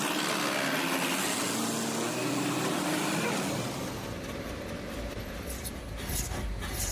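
A small engine running with a wavering pitch. About three and a half seconds in it gives way to a lower, rougher machine rumble, with a few sharp clatters near the end.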